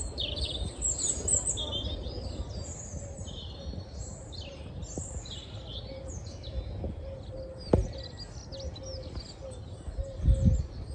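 Songbirds singing, a steady stream of high, varied phrases over a low background rumble and a steady hum. A sharp click comes about seven and a half seconds in, and a thump near the end.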